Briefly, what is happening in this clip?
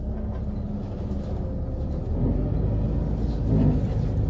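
Volvo B7RLE bus diesel engine with its ZF Ecomat automatic gearbox, running under way with a continuous low rumble.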